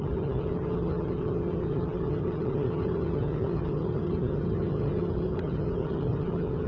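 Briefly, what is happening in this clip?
A car engine accelerating hard up through the gears.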